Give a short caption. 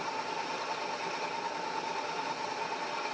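Vertical milling machine spindle running steadily after spinning up, with a constant whine over a steady mechanical hum.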